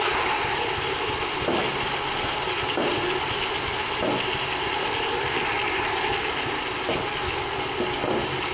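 Diced potatoes and freshly added shredded cabbage sizzling in oil in a metal pot. A metal spoon scrapes and knocks against the pot now and then as the vegetables are stirred.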